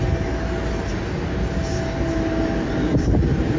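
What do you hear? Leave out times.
Jet airliner engine noise.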